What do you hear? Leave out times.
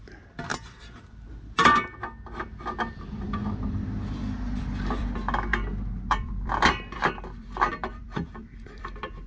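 Porter-Cable cordless drill-driver running in short bursts as it drives M6 bolts through an oak spacer board, with sharp clicks and clatter of handling between runs.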